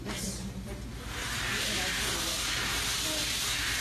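Steady hiss from a live sound system that comes up about a second in, over a low hum, with faint chatter in the room.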